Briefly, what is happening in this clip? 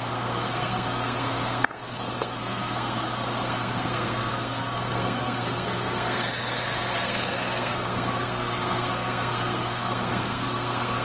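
Drill press running steadily.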